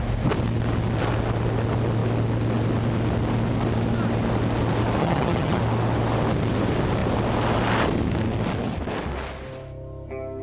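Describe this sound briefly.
Single-engine propeller plane droning steadily from inside the cabin, with wind rushing through the open jump door.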